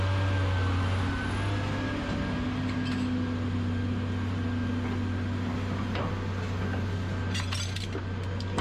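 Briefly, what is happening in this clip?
A large vehicle engine running steadily throughout.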